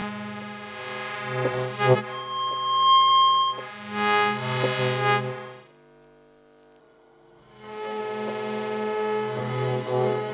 Passage Pierre-Adrien Paris, Besançon, France - DAB
micro Elektrosluch 3+
Festival Bien urbain
Jérome Fino & Somaticae